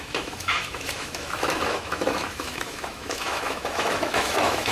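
Duct tape wrapped around a body crinkling and crackling in irregular rustles and clicks as the wearer twists and strains against it, with a sharper crack about four and a half seconds in.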